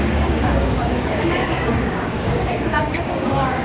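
Indistinct voices of people talking nearby: background chatter in a busy shop.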